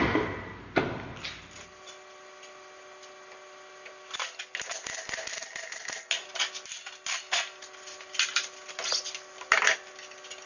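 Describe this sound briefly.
Hand tools and metal parts clinking and clattering irregularly during mechanical reassembly work.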